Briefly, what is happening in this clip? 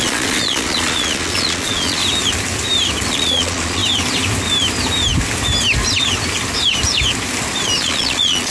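Birds chirping.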